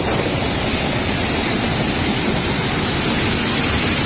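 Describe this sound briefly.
Water rushing loudly and steadily through a dam's crest-gate opening where the gate's chain link has broken, letting water out uncontrolled.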